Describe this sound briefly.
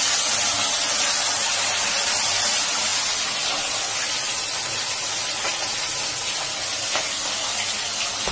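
Pieces of marinated fish sizzling as they fry in hot oil in a kadai.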